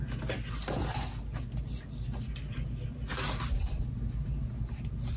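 Pages of a thick hardcover book being handled and turned: soft paper rustles and swishes, with a short low bump about three and a half seconds in.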